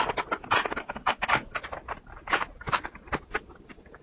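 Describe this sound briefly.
Irregular sharp clicks, snaps and scraping of plastic as the snap-fit casing of a PlayStation 4 power supply is pried apart, with a few louder snaps among the lighter clicks.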